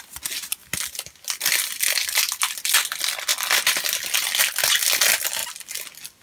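A Panini FIFA 365 trading-card booster pack being torn open and its wrapper crinkled: a dense run of crackling and rustling that is loudest in the middle and dies away near the end.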